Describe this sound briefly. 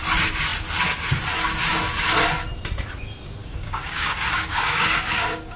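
A bare hand scouring the outside of a large metal pot coated in a brown paste, a steady run of quick scraping strokes.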